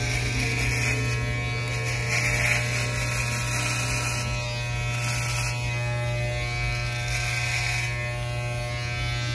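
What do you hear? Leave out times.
Corded electric hair clippers running steadily, buzzing as they cut close-cropped hair on the scalp.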